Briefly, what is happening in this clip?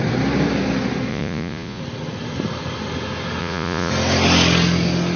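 Motor scooters passing on a road.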